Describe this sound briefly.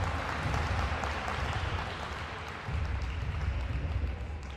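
Crowd applause.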